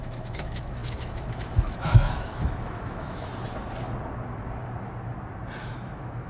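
Clicks and rustling as someone settles into a car's driver seat, a dull thump about two seconds in, then a long breathy sigh.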